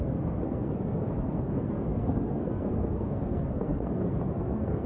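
Steady, even rushing noise, heaviest in the low end and without any rhythm or swell. It is the masking noise bed of a subliminal audio track.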